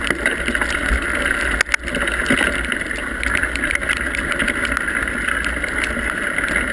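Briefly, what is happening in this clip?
Titus El Guapo mountain bike descending a gravel road fast, heard from a GoPro mounted on its handlebar: a steady rumble and hiss of the tyres on loose gravel, with constant small clattering knocks from the bike and mount over the bumps.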